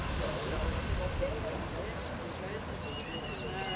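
Delivery box truck driving past, a low engine rumble that eases off in the second half, with faint murmuring voices.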